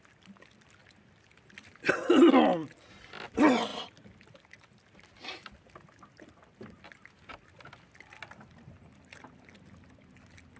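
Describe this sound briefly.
A small bass is landed and handled from the deck of a bass boat: faint water sounds and scattered small clicks.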